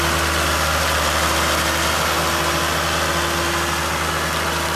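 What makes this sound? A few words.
forklift engine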